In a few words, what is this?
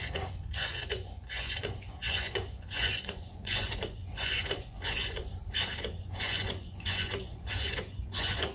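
ratchet wrench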